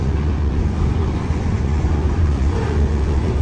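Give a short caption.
Freight cars of a long CSX freight train rolling past: a steady low rumble of wheels on rail with clickety-clack.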